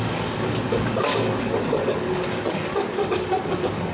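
Steel wheels of a small hand-pushed narrow-gauge rail trolley rolling over the track. There is a loud clank about a second in, then a run of lighter knocks and short squeaks.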